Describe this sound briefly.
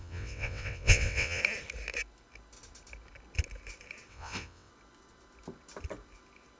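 Close handling noise.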